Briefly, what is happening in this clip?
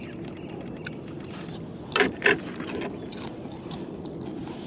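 Close-up eating sounds.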